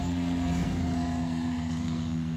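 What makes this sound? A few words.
race car engine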